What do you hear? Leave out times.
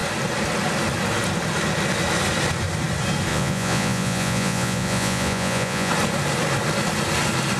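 Sea washing over and around rocks on a rocky shore, with a steady low engine drone underneath.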